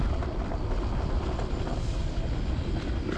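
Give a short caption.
Mountain bike descending a dirt forest trail: a steady rumble of wind on the microphone over tyre noise on dirt and roots, with frequent clicks and rattles from the bike over bumps.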